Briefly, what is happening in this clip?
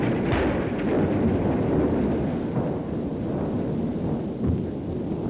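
Artillery fire.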